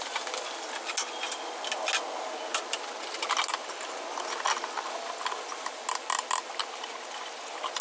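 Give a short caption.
Light clicks and knocks of hands and tools at a stopped wood lathe.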